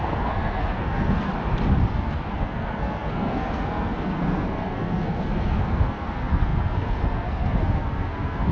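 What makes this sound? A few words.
wind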